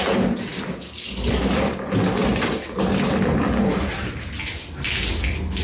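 Water from a garden hose splashing into a black plastic dog kennel as it is rinsed. Near the end the kennel is tipped up and the rinse water pours out onto the tiles.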